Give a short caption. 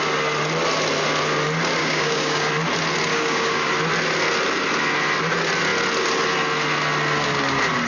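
Ski-Doo Freeride's 850 E-TEC Turbo R two-stroke twin running at a steady idle.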